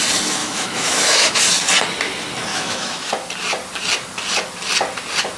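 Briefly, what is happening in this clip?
A folded sheet of abrasive paper rubbed by hand over the finished wooden frame of an antique chair, in quick repeated back-and-forth scraping strokes.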